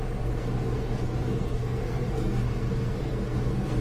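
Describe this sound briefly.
Steady low mechanical hum, as of a running motor, with a few faint light ticks.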